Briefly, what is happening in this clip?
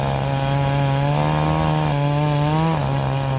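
Two-stroke chainsaw revving up and held near full throttle while cutting wood, its pitch dipping slightly now and then under load.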